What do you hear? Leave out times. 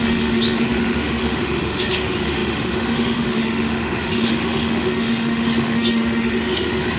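A steady mechanical hum from a running motor, with birds chirping now and then.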